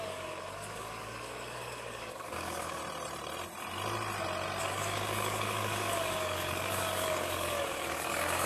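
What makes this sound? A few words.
tractor engine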